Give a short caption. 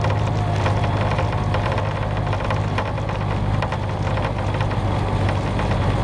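Vehicle engine running steadily while driving along a rough grassy dirt track.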